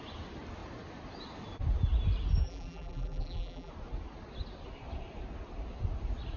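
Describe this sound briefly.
Birds chirping faintly in short calls.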